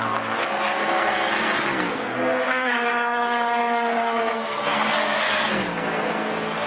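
Open-cockpit sports prototype race cars passing one after another at racing speed, each engine note dropping sharply in pitch as the car goes by, about three seconds apart.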